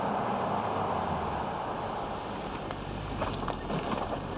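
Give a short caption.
BMW X5 SUV engine running under acceleration, its pitch rising in stretches over a low rumble.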